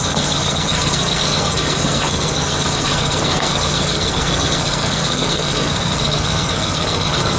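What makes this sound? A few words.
street ambience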